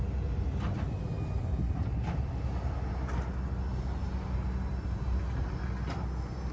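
Tow truck's engine running steadily close by, a low rumble, with a few sharp knocks about one, two, three and six seconds in as its wheel-lift is set up to tow a broken-down minivan.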